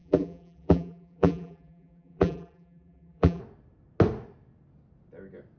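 An espresso portafilter knocked against the bar of a metal knock box six times, sharp separate knocks at an uneven pace, to empty out the spent coffee puck.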